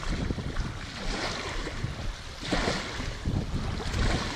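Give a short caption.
Wind gusting over the microphone in a low rumble, with small river waves lapping against shoreline rocks.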